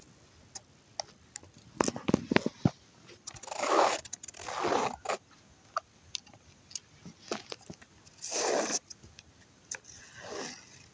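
Felt-tip pen scratching on paper as a plastic spirograph gear is turned around the toothed ring, in short strokes of a second or less with scattered small plastic clicks, a cluster of them about one and a half seconds in.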